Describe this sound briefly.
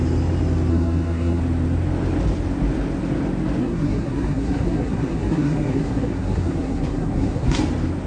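Diesel engine of a Metroline Alexander Dennis Enviro400 double-decker bus running steadily as it drives.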